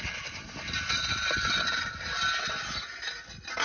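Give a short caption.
Metal scraping and clinking from a steel hand-drilling pipe and its bucket auger (boki) being worked in a shallow borehole.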